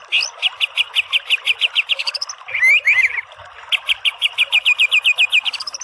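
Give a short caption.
White-rumped shama (murai batu) singing rapid-fire 'tembakan' trills.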